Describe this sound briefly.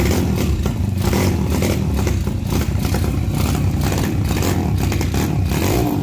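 Brand-new Apollo RFZ 150 dirt bike's four-stroke single-cylinder engine catches on its first start.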